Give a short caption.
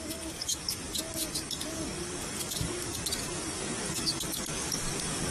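Red squirrel's claws clicking and scratching on tree bark in quick bursts as it climbs the trunk, over a faint steady high insect hum.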